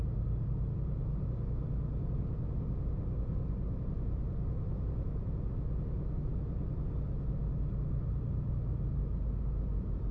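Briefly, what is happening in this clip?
Semi-truck diesel engine running as the truck rolls slowly, heard inside the cab: a steady low rumble.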